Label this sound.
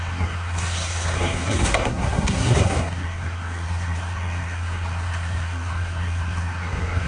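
grapple crushing car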